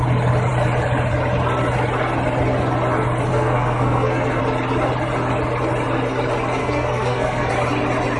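New Holland Clayson 1545 combine harvester running steadily as it cuts rice: a constant low engine drone with the machinery's whir over it.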